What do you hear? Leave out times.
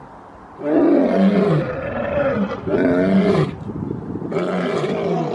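Two male lions roaring: two separate roars, each falling in pitch.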